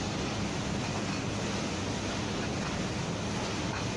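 Automatic piston filling line for glass bottles running: a steady noisy machine hum with a low drone, and a light click near the end.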